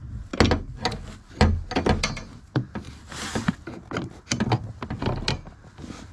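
Irregular clicks and knocks of a BMW E60 wiper arm being handled and seated back onto its linkage spindle, with a short rustle about halfway through.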